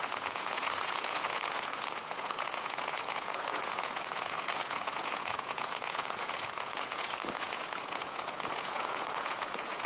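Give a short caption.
Steady rain falling on wet pavement.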